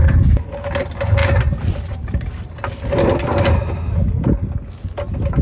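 Hydraulic floor jack being pumped by its long handle to lift a vehicle: a series of mechanical clicks and creaks from the pump strokes. A low rumble stops abruptly about half a second in.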